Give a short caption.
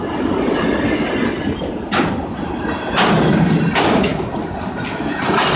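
Freight train of covered hopper cars rolling past close by: a steady rumble of steel wheels on the rails.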